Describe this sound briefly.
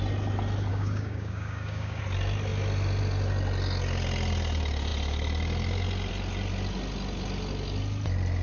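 Diesel engine of a Komatsu D30P crawler bulldozer running steadily while working.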